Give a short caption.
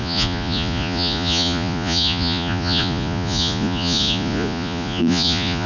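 Steady chirping of small birds, with six-week-old German Shepherd puppies play-fighting.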